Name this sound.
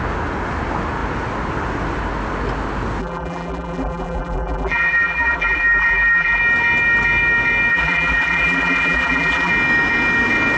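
crossing bell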